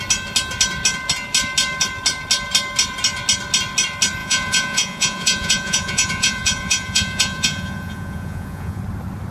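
Railroad crossing bell ringing rapidly and evenly, about four strikes a second, as the crossing gates come down to warn of an approaching train. The bell stops about seven seconds in, once the gates are down, leaving only a low steady background.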